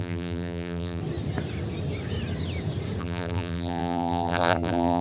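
Water trickling and sloshing softly as bamboo box fish traps are handled in shallow muddy water, with a few faint bird chirps. Near the end there is a short pitched call, lasting about a second and dropping in pitch at its end, with a sharp click.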